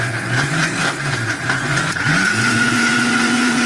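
Sujata Dynamix mixer grinder running, grinding a wet paste of roasted coconut and spices with tamarind water. It gives a steady high whine over a lower hum that wavers, then rises a little over two seconds in and holds steady.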